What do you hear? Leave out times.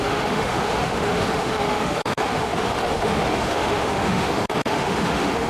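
Reel-to-pack continuous-stationery printing and converting machine running at speed.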